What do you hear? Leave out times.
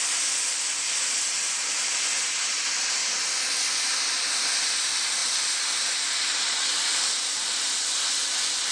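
Plasma cutter cutting through stainless steel sheet.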